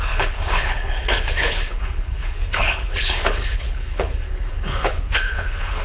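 Metallic clanks and knocks: about a dozen irregular sharp strikes, one ringing briefly a little past five seconds in, over a steady low rumble.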